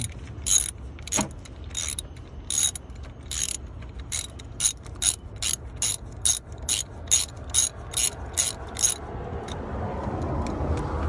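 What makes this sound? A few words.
ratchet wrench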